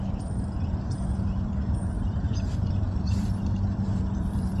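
Steady low hum of vehicle engines from road traffic, holding one even drone with no rise or fall.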